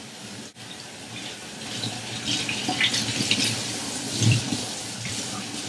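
Kitchen faucet running into a stainless steel sink, the stream splashing through hair as it is rinsed under the water. It gets louder and more splashy about two seconds in.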